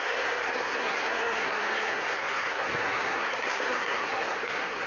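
A large audience of students applauding steadily.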